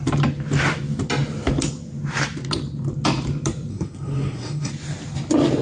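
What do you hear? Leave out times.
Scattered light metallic clinks and knocks.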